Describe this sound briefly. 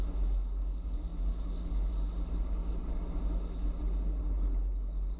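Heavy, steady wind rumble on the microphone of a camera mounted on an electric bike moving at speed.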